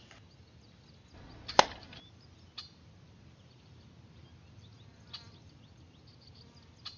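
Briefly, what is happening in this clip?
Air rifle shots.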